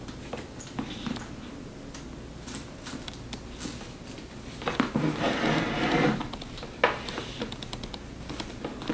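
Hands handling a canvas-and-leather handbag and its leather strap with metal hardware: scattered light clicks and taps, a rustling scrape lasting about a second and a half near the middle, then one sharp click.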